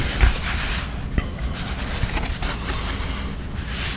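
Paper rustling as sheets are shuffled and turned at a lectern, with a couple of soft knocks near the start.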